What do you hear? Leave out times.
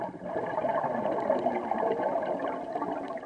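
Underwater sound picked up by an action camera in its housing.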